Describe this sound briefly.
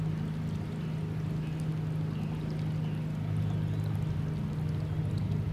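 Water pouring steadily into a swimming pool from the solar heater's return line, over a steady low hum.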